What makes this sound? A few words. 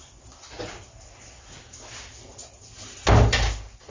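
door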